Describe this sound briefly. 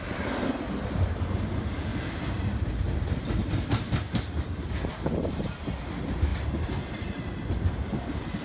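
BNSF intermodal freight train's well cars and trailer flatcars rolling past close by: a steady loud rumble, with wheels clicking over the rail joints throughout.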